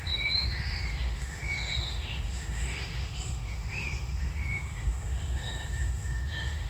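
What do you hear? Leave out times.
Small birds chirping and singing, many short high notes scattered throughout, over a steady low rumble.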